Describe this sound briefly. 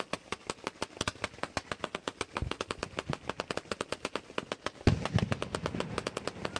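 Neon Moon P5572 consumer fireworks firing.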